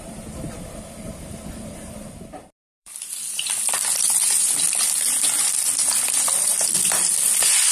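A low steady hum for about three seconds, then after a brief break, hilsa (ilish) fish steaks frying in hot oil in a pan: a steady sizzle with scattered crackles and pops, growing louder toward the end.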